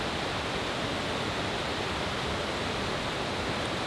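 River water rushing over rocks: a steady, even hiss with no breaks.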